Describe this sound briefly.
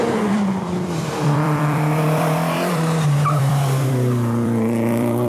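Rally car engine at high revs as the car approaches and passes at speed.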